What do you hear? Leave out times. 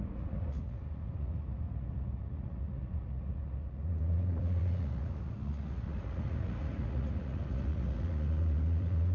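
Scania S650 lorry's V8 diesel engine drones steadily while driving, with road noise.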